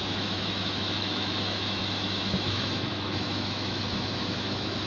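Dual-head laser cutting machine running while both heads cut: a steady whir of its air-assist and exhaust blowers over a low hum, with a single click about two and a half seconds in.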